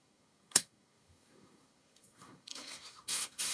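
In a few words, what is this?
airbrush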